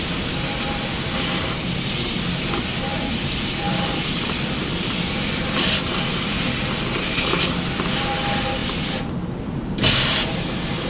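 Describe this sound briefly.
Water from a sensor-activated faucet running onto soapy forearms and hands and into a stainless steel sink as they are rinsed after a surgical scrub.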